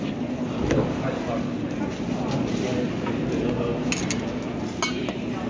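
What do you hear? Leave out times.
Stainless steel bowls and chopsticks clinking a few times, sharp separate clinks over a steady murmur of voices in a canteen dining hall.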